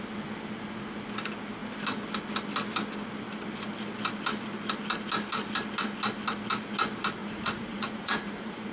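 A rapid run of sharp metallic clicks, about four to five a second, that starts about one and a half seconds in, grows louder and ends with a loud click near the end. It comes from the go-kart's CVT drive clutch being worked by hand to change the drive belt.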